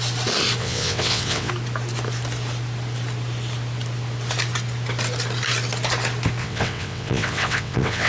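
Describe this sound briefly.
Paper rustling as a torn collage piece is pressed and smoothed onto a journal page.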